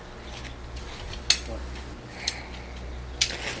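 Tent pole sections clicking together as a dome tent is assembled: three sharp separate clicks about a second apart over a steady low rumble, with a brief voice near the end.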